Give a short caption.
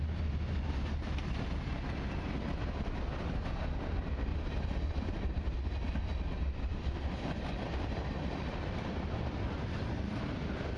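Freight cars of a mixed freight train rolling past close by, steel wheels on the rails: a steady, even rumble with a deep low drone underneath.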